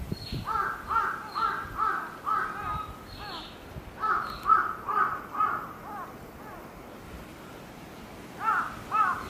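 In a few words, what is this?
crow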